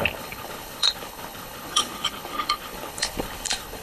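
Tableware clinking as a meal is eaten: several sharp, short clinks of cutlery, dishes and glass, about one a second, a couple of them ringing briefly like a glass being touched.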